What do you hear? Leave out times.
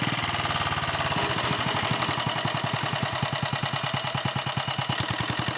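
1957 Staub PP3B walking tractor's engine running steadily while driving its rotovator through garden soil, with a rapid even firing beat.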